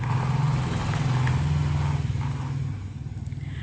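Low, steady engine hum of a motor vehicle running in the background, fading away near the end.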